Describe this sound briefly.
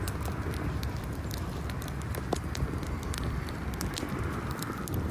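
Wood fire crackling inside a mud updraft kiln.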